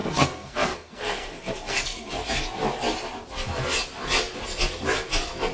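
Small loose camera parts rattling and scraping inside a cardboard box as it is handled and turned, in quick irregular strokes, with a louder low thump near the end.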